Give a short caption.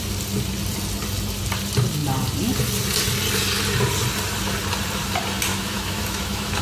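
Chicken wings sizzling in hot oil in a deep stainless-steel pot, with a few sharp metal clinks of tongs against the pot as pieces are added and turned.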